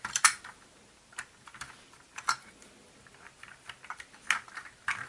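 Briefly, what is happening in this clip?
Hard plastic parts of a model engine kit clicking and rattling as pistons and connecting rods are snapped onto the plastic crankshaft in its clear block.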